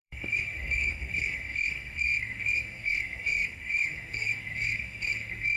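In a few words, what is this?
cricket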